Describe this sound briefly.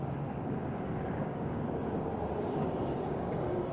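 Jet engines of a Southwest Boeing 737 droning steadily as it climbs away after takeoff, a low rumble with a few faint hum tones.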